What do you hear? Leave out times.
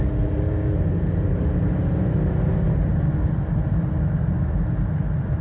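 The BMW M57 straight-six turbodiesel of a Range Rover TD6, newly fitted with a GT2260V turbo, pulling hard under acceleration, heard from inside the cabin.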